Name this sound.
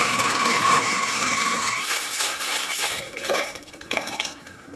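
espresso machine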